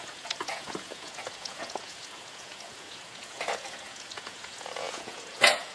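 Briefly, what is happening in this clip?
Meat sizzling on a grill over a wood campfire, the burning wood crackling and popping.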